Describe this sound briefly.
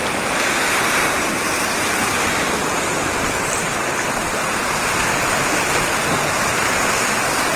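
Colorado River whitewater rushing and splashing around a rowed river boat running a rapid.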